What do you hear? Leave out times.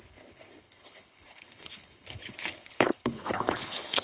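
Nipa palm fronds rustling and scraping against the boat, with a few sharp taps.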